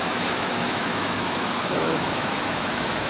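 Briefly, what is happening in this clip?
Steady, even wash of distant road traffic and outdoor city noise heard from high up, with a few faint distant voices.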